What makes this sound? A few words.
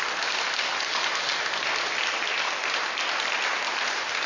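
audience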